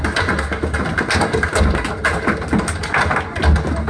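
Irregular sharp taps and stomps from a percussive stage dance performance playing on a classroom screen, over a low steady hum.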